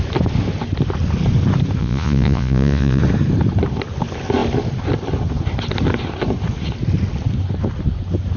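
Wind buffeting the microphone in a steady low rumble, with irregular crunching footsteps on dry, twiggy ground.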